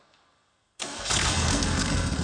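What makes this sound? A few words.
truck engine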